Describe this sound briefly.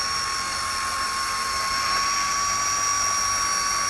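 Copter X 250 electric RC helicopter in flight: its brushless motor, gearing and rotor blades give a steady high-pitched whine.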